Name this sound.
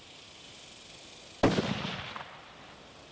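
rifle shot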